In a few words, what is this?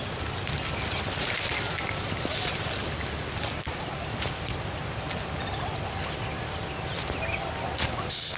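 birds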